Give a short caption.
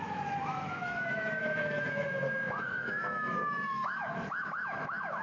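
Emergency vehicle siren.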